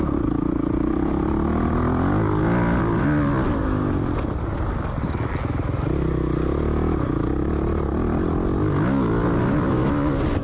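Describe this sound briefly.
Dirt bike engine running hard on an off-road race test, its pitch rising and falling again and again with throttle and gear changes.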